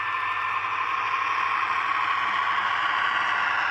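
H0-scale model freight train, a line of open wagons, rolling along the track with a steady rattling run and a faint whine, growing louder as the wagons come closer.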